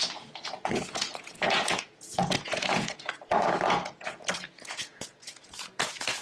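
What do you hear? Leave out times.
Deck of tarot cards being shuffled by hand.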